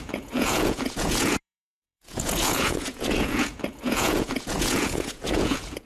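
Paper fast-food bag crinkling while someone bites and chews, in a series of irregular noisy crunches. It cuts to dead silence for about half a second a little over one and a half seconds in, then resumes.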